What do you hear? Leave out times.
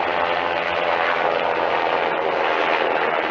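A motor running steadily with a fixed hum, growing steadily louder throughout, as of a vehicle or aircraft coming closer.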